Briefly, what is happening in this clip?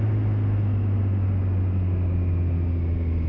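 Sport motorcycle engine heard from a helmet chin-mounted camera while riding, mixed with wind noise on the microphone.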